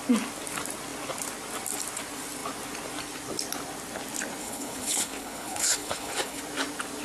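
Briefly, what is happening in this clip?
Close-up eating sounds: a mouthful of raw beef liver and fresh herbs being chewed, with wet mouth clicks and scattered crisp crunches of leafy greens. Fingers pick and tear the herb leaves, and a faint steady hum runs underneath.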